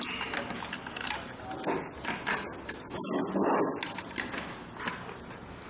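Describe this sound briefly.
Irregular clicks, taps and light knocks of a TV circuit board being handled and fitted onto the set's sheet-metal back chassis.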